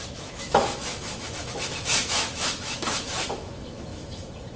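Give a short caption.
Large paintbrush rubbing acrylic paint onto a canvas in quick, repeated horizontal strokes.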